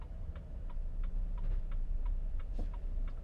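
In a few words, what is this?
turn signal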